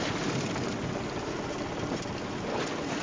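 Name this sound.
boat engine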